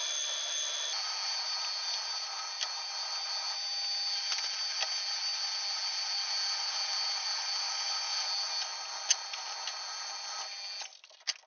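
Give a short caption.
Metal lathe drilling a steel rod with a twist drill fed from the tailstock: a steady machine whine with several high, thin tones.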